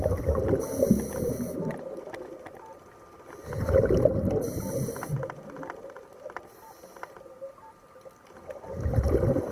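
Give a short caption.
Scuba breathing through a regulator underwater.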